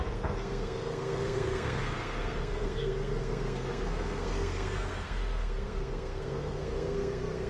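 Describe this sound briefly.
City street traffic: a motor vehicle's engine running close by.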